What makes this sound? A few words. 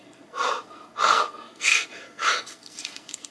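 breathing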